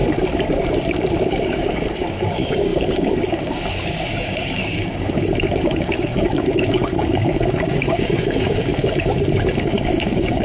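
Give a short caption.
A scuba diver's regulator breathing underwater.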